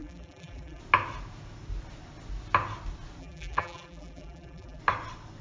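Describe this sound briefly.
Kitchen knife cutting through ham and knocking on a wooden cutting board: four sharp chops at uneven intervals, with a few softer taps between.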